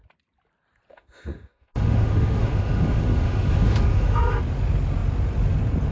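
A road vehicle heard from inside the cabin, driving a rough dirt mountain road: a loud, steady low engine and road rumble begins abruptly about one and a half seconds in. A single short horn toot sounds about halfway through.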